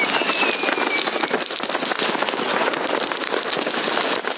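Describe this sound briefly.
Continuous crackling and popping from many fireworks going off across the city at once.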